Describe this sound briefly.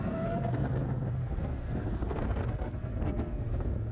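Sport motorcycle engine on track, with wind buffeting the microphone.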